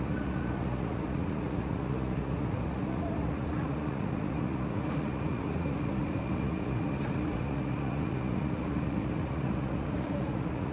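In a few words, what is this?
metro train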